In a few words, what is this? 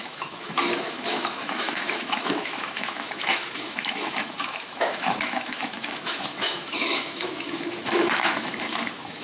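dog eating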